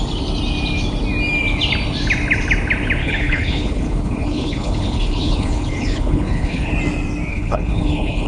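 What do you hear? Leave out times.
Woodland songbirds singing in short repeated phrases, several of them ending in rapid trills, over a faint steady low hum.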